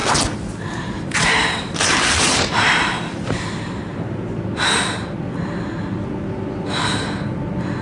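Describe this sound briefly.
A woman breathing shakily while holding back tears.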